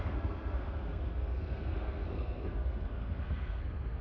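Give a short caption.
Southwest Airlines Boeing 737's jet engines running at high power as it speeds down the runway, a loud steady roar with a deep rumble.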